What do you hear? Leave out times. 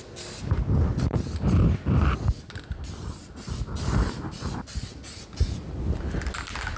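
Masking tape being peeled off freshly painted car body molding: a loud crackling rip that comes in stretches broken by many short pauses.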